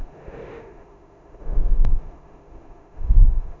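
A variac's knob being turned by hand to raise the current. It gives two low, dull bumps of handling noise, about one and a half seconds in and near the end, and a single sharp click around two seconds.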